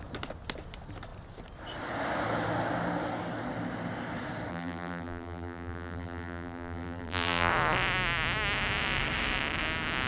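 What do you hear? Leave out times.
Steady running noise of a vehicle, heard from inside the cabin.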